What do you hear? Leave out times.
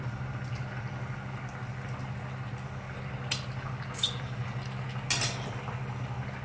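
Thick taro curry bubbling in a pot on a stove, with a few short sharp pops from bursting bubbles over a steady low hum.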